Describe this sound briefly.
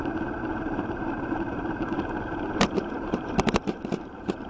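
Motorcycle engine running steadily at low speed, heard from on the moving bike. A few sharp knocks cut through.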